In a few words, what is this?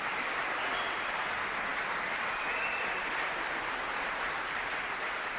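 audience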